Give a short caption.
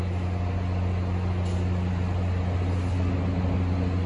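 A locomotive running steadily: a loud, low engine drone with a steady hum over it, slowly growing a little louder.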